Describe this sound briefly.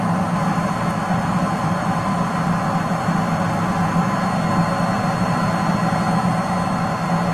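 A household vacuum cleaner's motor running steadily at full suction through its hose, a loud even rush of air with a thin high whine.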